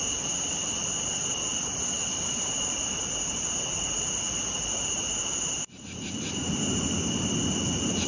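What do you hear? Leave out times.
Insect night chorus of crickets and cicadas: a steady high trilling at two pitches over a soft hiss.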